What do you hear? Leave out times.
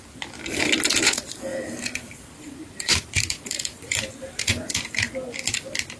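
Plastic parts of a Transformers Studio Series 86 Brawn action figure clicking and knocking faintly as it is handled and pushed into its transformation, a wheel being worked into place. Sparse single clicks.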